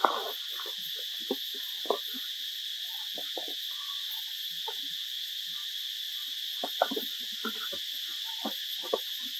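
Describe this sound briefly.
A steady high-pitched drone of insects runs throughout.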